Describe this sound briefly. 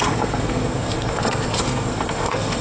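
A dry sea urchin shell rattling and scraping against a plastic car dashboard in irregular short bursts, as a rainbow lorikeet rubs against it and mounts it.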